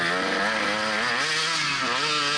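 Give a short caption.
Dirt bike engine running hard, heard from on board.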